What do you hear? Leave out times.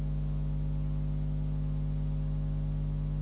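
Steady electrical mains hum, a low buzz of several tones over a faint hiss, with no other sound.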